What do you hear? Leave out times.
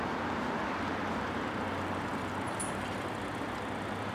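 Steady city road traffic noise: an even, continuous hum of vehicles with a faint low drone.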